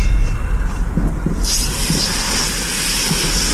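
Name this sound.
hose spray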